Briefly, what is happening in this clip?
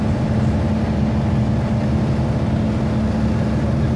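Aircraft cabin noise: engines and airflow give a steady, loud drone with a constant low hum that does not change.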